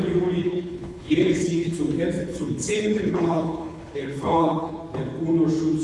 Zürich, Semper Aula ETH, Schweiz - Raumklang und Ansprache
In Gedanken an das Massaker in Srebrenica. Vor dem Konzert von Maria Porten "11. Juli 95 Srebrenica.
Zürich, Switzerland, 11 July 2005, 19:00